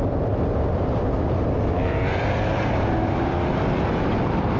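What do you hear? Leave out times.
Dodge Hellcat V8 engines racing at full throttle over a loud, steady rush of noise.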